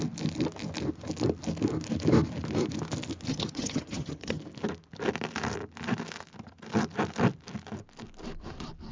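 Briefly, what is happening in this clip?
A knife sawing through a thick deep-dish cheese pizza: the crust crackles and the cheese tears in quick, uneven strokes.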